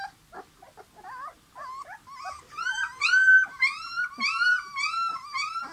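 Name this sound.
puppy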